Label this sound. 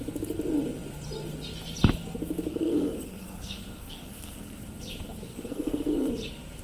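pigeon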